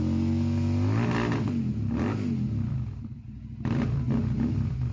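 Royal Enfield Super Meteor 650's 648 cc parallel-twin engine revved through aftermarket Rhino Racing exhausts. The revs are held high and climbing, then the throttle is closed about a second in and the revs fall with a few sharp pops. The engine dips to idle and is blipped once more before settling near the end.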